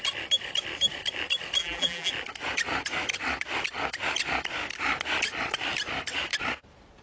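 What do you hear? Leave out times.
Knife blade carving Eastern white cedar in short scrapes and clicks.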